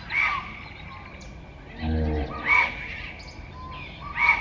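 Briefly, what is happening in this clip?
A run of animal calls.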